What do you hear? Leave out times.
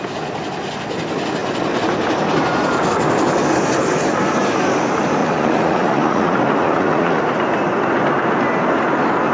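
Two miniature steam tank locomotives with a train of passenger coaches approaching and running past, the rumble and wheel clatter growing louder as the train comes close.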